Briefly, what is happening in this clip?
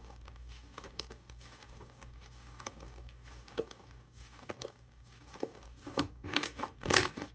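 Thick slime being kneaded and pressed by hand, giving irregular sticky clicks, pops and tearing sounds.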